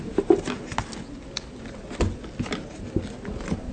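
Pages of a paperback book being leafed through close to a microphone: scattered soft rustles and small clicks of paper.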